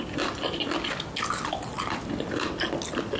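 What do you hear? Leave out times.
Close-miked eating sounds of noodle soup: steady wet chewing and mouth smacks on noodles and vegetables.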